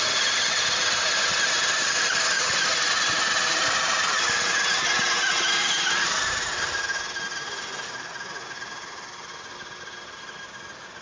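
Electric radio-controlled scale off-road car's motor and gearbox whining steadily as it drives, then fading away about two thirds of the way through.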